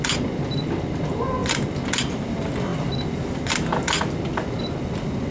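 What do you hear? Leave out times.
Camera shutter firing again and again: five pairs of sharp clicks.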